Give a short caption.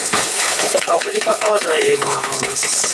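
Seafood broth bubbling and sizzling in a paella pan, with metal tongs clinking and scraping against the pan as the prawn heads are pressed to release their flavour.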